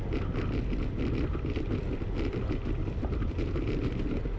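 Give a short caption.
Steady low rumble of a bicycle being ridden, from wind on the microphone and road vibration, with many small rattling clicks.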